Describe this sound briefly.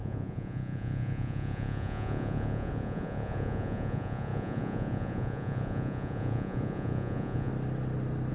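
ATV engine running steadily at cruising speed on a dirt trail, a constant low drone with a steady pitch.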